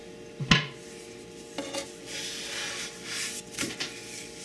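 Wooden lefse turning stick on a lefse griddle: one sharp knock against the griddle near the start, then a longer scraping, rustling stretch with a few light taps as the stick slides under a cooked lefse and lifts it off.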